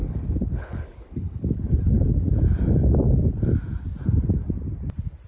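Wind buffeting the microphone in gusts: a low rumble that swells and dips.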